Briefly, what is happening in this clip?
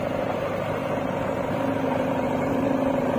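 Diesel engine of a JCB 3DX backhoe loader running at a steady speed, a constant hum that grows slowly louder.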